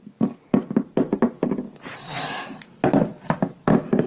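Small plastic toy pony figurines being hopped and set down on a hard surface: a run of irregular light clicks and knocks.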